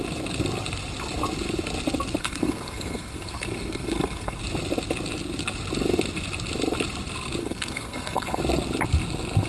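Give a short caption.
Underwater sound picked up through an action camera's waterproof housing: a muffled wash of water with irregular knocks and clicks.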